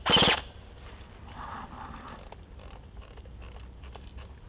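A G&G M4 airsoft electric gun firing two short bursts in quick succession right at the start, followed by faint rustling and crunching in dry leaves.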